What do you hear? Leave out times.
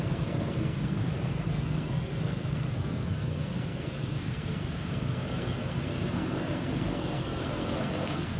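Steady low engine-like rumble, as from a running motor vehicle, under a constant outdoor background hiss.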